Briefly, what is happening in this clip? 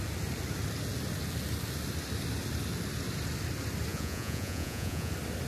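Steady city park ambience: an even rushing noise with a heavy low rumble and no distinct events.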